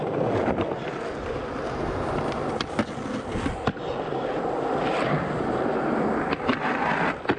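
Skateboard wheels rolling on smooth concrete with a steady gritty rumble, broken several times by sharp clacks of the tail popping and the board landing during flip tricks.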